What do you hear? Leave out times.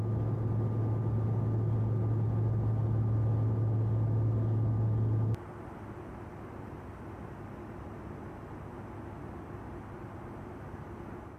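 Rear-mounted General Electric CF34 turbofans of a CRJ700 heard inside the cabin. It opens with loud takeoff-roll noise near the engines in the rear cabin: many steady whining tones over a low hum.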